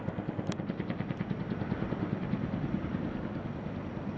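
Helicopter flying with a slung load on a long line, its rotor blades beating in a rapid, steady pulse.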